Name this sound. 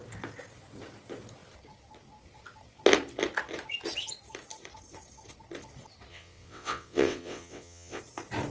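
eating crunch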